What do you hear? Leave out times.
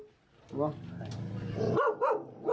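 Red H'Mông bobtail puppy giving a few short, alert barks, the wary reaction to strangers that is typical of the native dog.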